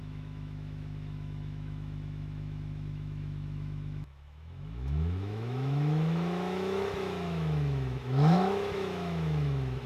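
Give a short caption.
Jeep Wrangler JKU V6 breathing through a Dynomax Evolution aftermarket exhaust, just fired on a warm start and flaring down into a steady idle.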